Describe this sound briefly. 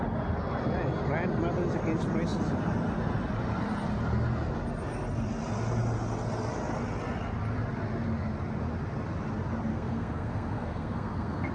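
City street traffic noise: double-decker bus engines running close by and passing vehicles, a steady low hum under a constant wash of road noise.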